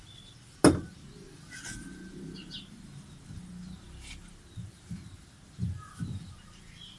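Bricklaying by hand: bricks being handled and set, with one sharp knock about half a second in and several dull knocks later on. Faint bird chirps in the background.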